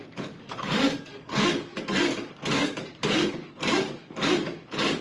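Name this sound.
rasping tool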